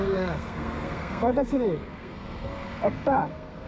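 A man's voice repeating short drawn-out syllables that fall in pitch, the two loudest about a second and a half apart, over the low hum of a motorcycle engine idling.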